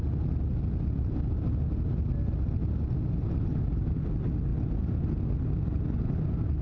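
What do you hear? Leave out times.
Steady low rumble of engine and airflow noise inside the passenger cabin of a four-engined Boeing 747-400 climbing out after takeoff.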